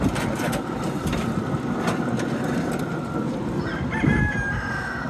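A rooster crows once in the background, a held call about three and a half seconds in, over a steady low hum. A few light clinks come early as a glass baking dish is slid off a smoker rack.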